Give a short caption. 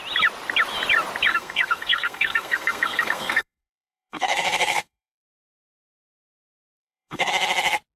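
A run of separate animal calls edited one after another, with silent gaps between.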